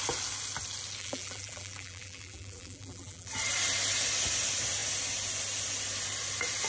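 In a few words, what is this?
sizzling oil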